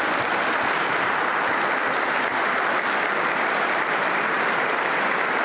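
Sustained applause from a large crowd of dinner guests, dense and steady.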